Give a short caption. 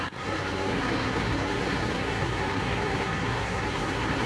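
Al Ghazi tractor's diesel engine running steadily under load, driving a shaft-powered wheat thresher that is threshing, with straw going in and chaff blowing out.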